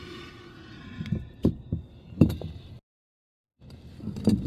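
A glass jar and a vase filled with coloured powder being handled and set down on a wooden board: a series of sharp knocks and clunks, broken by a dead silence a little after two and a half seconds in.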